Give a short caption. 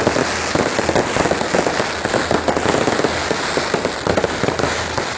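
Aerial fireworks display.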